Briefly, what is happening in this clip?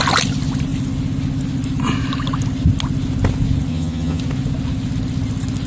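Hands groping through mud and shallow muddy water.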